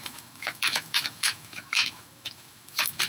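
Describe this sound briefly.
Tarot cards being shuffled and handled: a run of quiet, irregular clicks and flicks as the cards slide and snap against each other.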